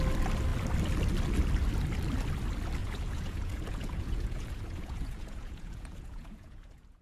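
Running water flowing and splashing, fading out steadily and cutting off to silence near the end.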